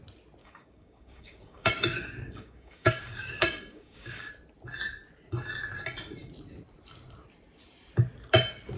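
Metal fork clinking and scraping on a ceramic plate while eating, with several sharp clinks: around two seconds in, twice more a little after three seconds, and twice near eight and a half seconds.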